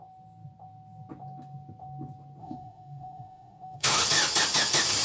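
Rebuilt Chevrolet Cruze four-cylinder engine, fitted with a new crankshaft, being cranked by the starter on its first start: a sudden loud burst about three and a half seconds in that lasts about two seconds and then eases off.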